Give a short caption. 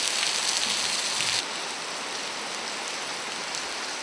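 Transient snowmelt waterfall splashing and spattering down a rock cliff face: a steady hiss of falling water with scattered drips.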